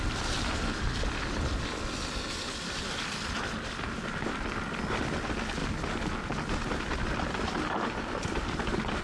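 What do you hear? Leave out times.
Mountain bike riding down a trail: a continuous low rumble with tyre noise and many short clicks and rattles as the bike goes over bumps.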